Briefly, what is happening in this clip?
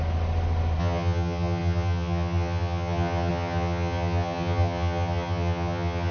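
Scania CN94UB OmniCity bus engine and drivetrain droning while the bus is driven along, heard from inside the passenger saloon.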